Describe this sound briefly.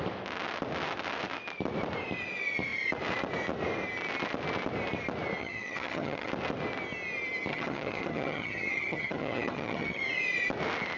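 Consumer firework cakes (multi-shot tube batteries) firing in rapid succession: a dense stream of shots and crackling bursts.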